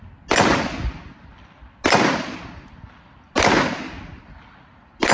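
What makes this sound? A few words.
pistol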